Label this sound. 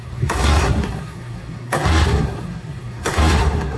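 snowmobile engine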